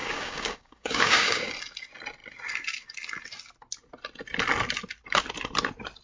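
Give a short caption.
Granules from a cut-open instant cold pack poured out of the pack's plastic bag into a plastic bowl.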